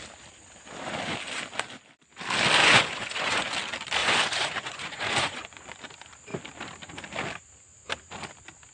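A plastic bag crinkling and rustling in irregular bursts as slabs of wild honeycomb are handled over it, loudest a few seconds in and dying down after about ten seconds.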